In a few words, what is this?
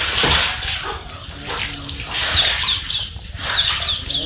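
water splashing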